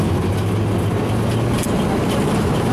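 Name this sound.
bus engine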